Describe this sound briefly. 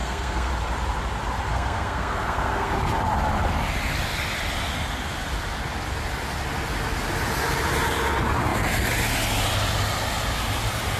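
Street traffic on wet pavement: cars passing with tyre hiss over a steady low rumble.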